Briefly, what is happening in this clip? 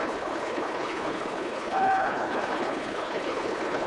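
Railway station platform background noise: a steady rushing din.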